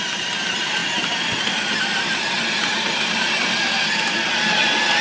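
Electric drive motor and gearbox of a battery-powered children's ride-on toy car whining steadily as it drives, the whine growing a little louder toward the end.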